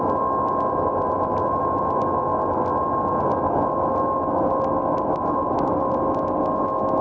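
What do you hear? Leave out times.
Dark ambient drone: several steady held tones over a dense hissing noise bed, with faint scattered crackles, unchanging throughout.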